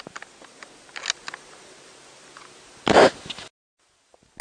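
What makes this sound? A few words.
shotgun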